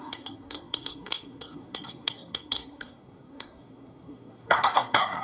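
A metal spoon clinks and taps against a small glass bowl as chopped onion is scraped out into a bowl of flour: about a dozen light, separate clicks. A louder scraping clatter of kitchenware follows near the end.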